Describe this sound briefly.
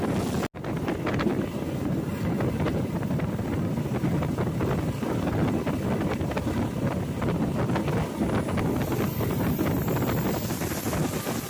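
Blambangan Ekspres passenger train running at speed: a steady rumble of wheels on the track and air rushing past the microphone.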